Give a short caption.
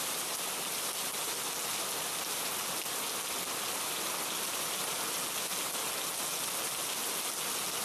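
Steady rain falling.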